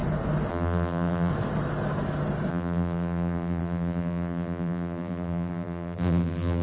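Bosch front-load washing machine spinning its drum at high speed on a 1,000 rpm spin cycle, with a steady motor and drum hum. Near the end a louder, rapidly pulsing sound comes in.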